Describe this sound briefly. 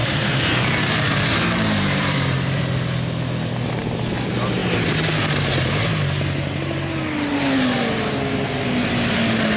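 Racing motorcycles passing one after another at high revs on a circuit, each engine note dropping in pitch as it goes by, with several bikes often heard at once.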